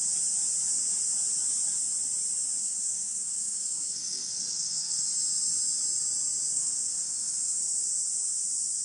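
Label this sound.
insects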